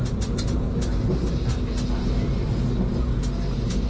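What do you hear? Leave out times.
Passenger train running along the track, heard from inside the carriage: a steady low rumble with scattered light clicks and rattles.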